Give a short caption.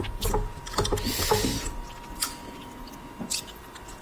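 Close-miked eating: a person chewing dragon fruit and a fried fish taco, with soft wet mouth clicks and small crunches coming irregularly.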